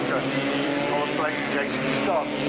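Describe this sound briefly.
Several 250cc grasstrack solo racing motorcycles at full race pace, their engines revving up and down in pitch as they slide through the bend and drive out along the straight, several engines overlapping.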